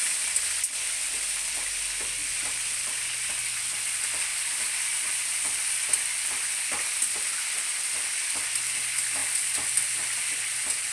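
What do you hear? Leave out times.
Soy-marinated pork pieces sizzling in hot oil in a wok as they are first fried.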